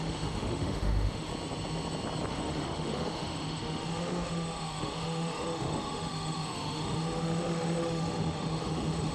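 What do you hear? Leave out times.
Multirotor octocopter's motors and propellers whirring steadily in flight, the pitch drifting slightly up and down as the throttle changes.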